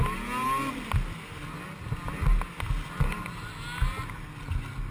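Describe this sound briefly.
Snowmobile engine running under throttle, its pitch rising and falling again and again as the sled speeds up and slows over the snow.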